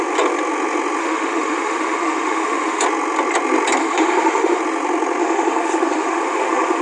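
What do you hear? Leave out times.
JCB backhoe loader's diesel engine running steadily as the rear backhoe digs into soil, with a few short clanks from the bucket and arm scattered through.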